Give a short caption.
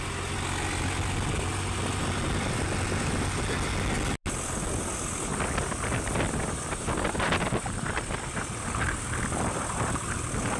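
Tractor engine running while riding in the trailer it pulls, under loud rushing noise from the moving ride.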